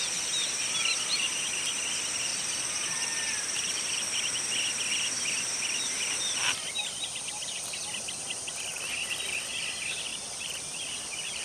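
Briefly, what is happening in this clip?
Field ambience full of rapid, overlapping high bird chirps.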